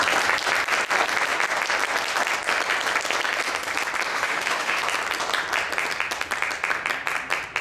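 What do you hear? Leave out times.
Audience applauding.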